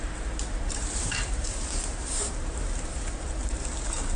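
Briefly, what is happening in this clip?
Small clicks and rattles of 3D-printed plastic parts being handled by gloved hands as a model cannon is set up and a small round is pushed into its breech. A steady low hum runs underneath.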